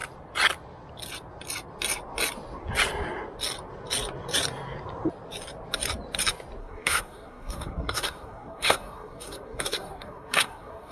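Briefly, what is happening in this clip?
Steel pointing tool scraping and clicking as fresh mortar is worked into brick joints and taken off the trowel.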